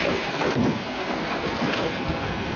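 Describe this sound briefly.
Water lapping against the hull of a small drifting boat.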